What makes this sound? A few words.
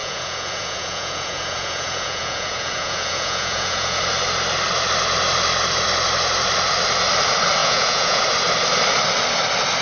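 RC helicopter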